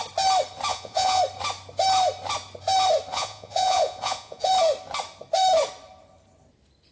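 An animal calling in a rhythmic series of harsh calls, a little more than one a second with shorter notes between, that stops about five and a half seconds in.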